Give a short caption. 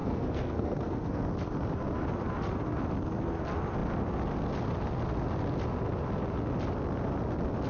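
Trophy-bug off-road race car driving fast over a desert dirt track, with steady engine, tyre and wind noise heard from on board.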